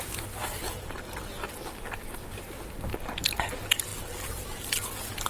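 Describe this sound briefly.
Close-miked eating sounds: wet chewing and biting with many small clicks and crunches, mixed with the crinkle of lettuce leaves and plastic gloves being handled. A steady low hum runs underneath.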